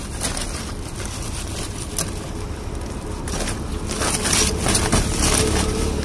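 White woven plastic sack being handled and pulled open, rustling and crinkling in quick irregular bursts that grow busier in the second half.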